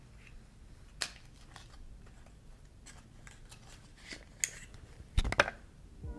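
Small cardboard makeup box being opened and handled and a concealer pen slid out of it: scattered rustles and sharp clicks, the loudest cluster near the end.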